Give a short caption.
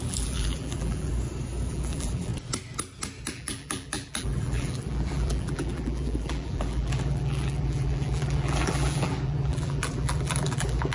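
Knife work on a large tuna.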